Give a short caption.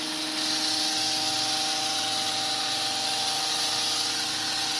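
Gas hedge trimmer engine running at high speed while cutting a shrub, its pitch shifting slightly as it works.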